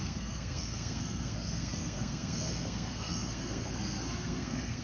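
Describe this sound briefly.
Outdoor ambience.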